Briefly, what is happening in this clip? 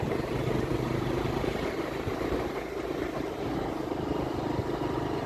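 Continuous rumble of a moving vehicle heard from on board along a rough dirt road: engine and road noise that rises and falls unevenly.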